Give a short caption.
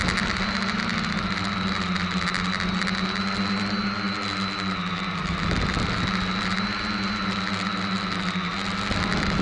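SK450KK2 quadcopter's four brushless motors and propellers whirring, heard from the camera on board the craft.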